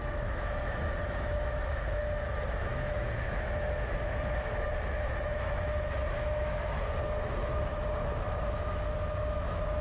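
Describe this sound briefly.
Steady road noise of a vehicle moving at speed: a constant low rumble with a steady mid-pitched whine over it.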